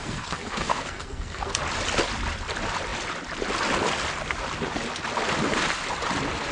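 Water sloshing and splashing in repeated swishes every second or two, with a low wind rumble on the microphone.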